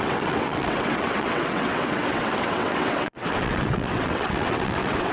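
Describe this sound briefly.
Mountain stream cascading over rocks: a loud, steady rush of water.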